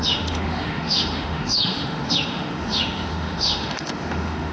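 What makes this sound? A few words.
bird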